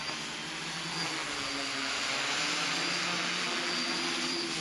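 Quadcopter's electric motors and propellers buzzing loudly in flight, with a high whine over the top. The propeller pitch wavers up and down as the throttle shifts to hold it in the air.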